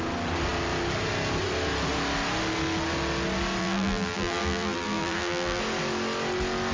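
400-cubic-inch small-block Chevy V8 with long-tube headers, on its factory intake and carburetor, running a dyno pull. Its pitch climbs steadily as the revs sweep up under load.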